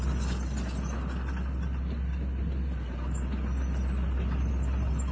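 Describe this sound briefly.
Heavy diesel earthmoving machinery running steadily with a constant low engine drone.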